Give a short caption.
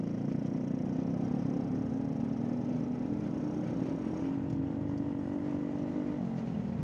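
Motorcycle engine running while riding along a road.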